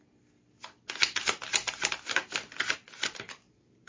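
A deck of tarot cards shuffled by hand: a single click, then a rapid run of card clicks lasting a couple of seconds.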